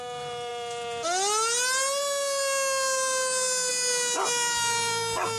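Fire engine siren wailing: a steady tone that drops, winds up in pitch over about a second, then slowly falls. A dog barks twice near the end, about a second apart.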